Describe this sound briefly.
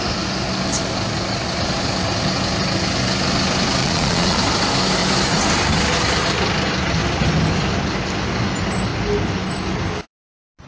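City bus diesel engine growing steadily louder as the bus approaches along the street.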